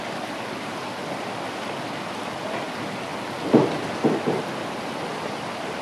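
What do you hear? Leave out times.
Steady rush of running water.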